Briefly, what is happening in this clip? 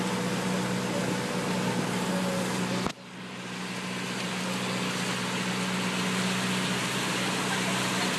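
Outrigger boat (bangka) engine running at steady cruising speed, a loud, even drone over a rush of noise.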